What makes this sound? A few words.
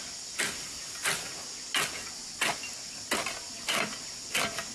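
hoe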